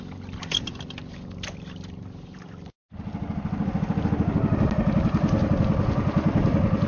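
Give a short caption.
Engine of an outrigger fishing boat (bangka) running steadily under way, with a rapid, even pulse.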